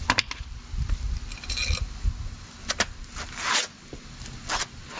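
A few sharp clicks and knocks near the start, then several brief scraping swishes: a steel hammer being set down and a mechanic's shoes and clothes moving on a concrete driveway.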